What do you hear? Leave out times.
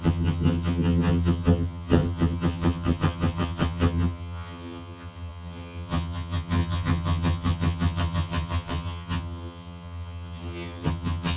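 A paintbrush dabbing rapidly against a stretched canvas, laying on oil paint with quick tapping strokes that thud on the canvas.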